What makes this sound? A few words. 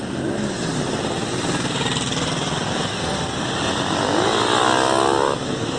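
motorcycle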